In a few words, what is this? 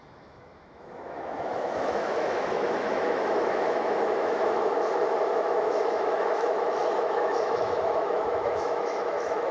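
train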